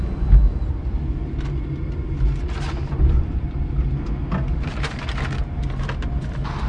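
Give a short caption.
Steady low hum in the cab of a stationary electric forklift.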